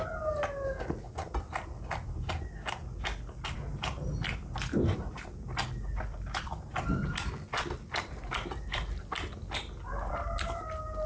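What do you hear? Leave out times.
Close-miked wet chewing and lip-smacking from eating rice and fish by hand.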